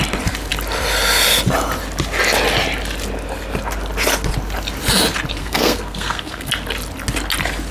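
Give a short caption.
Close-up eating sounds of two people eating rice with fish curry by hand: wet chewing, lip smacks and squelches, with many short irregular clicks.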